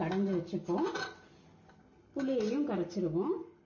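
Metal ladle stirring and mashing cooked toor dal in a metal pressure cooker, scraping the pot's sides and bottom with a squeaky, swooping pitch. Two spells of stirring, with a short pause about a second in.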